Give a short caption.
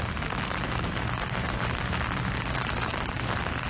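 Steady rain falling on city street surfaces, an even hiss scattered with sharp drop ticks.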